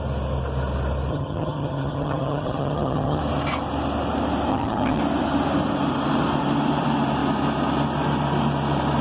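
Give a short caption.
Caterpillar 120K motor grader's diesel engine running steadily while the blade cuts into a roadside bank.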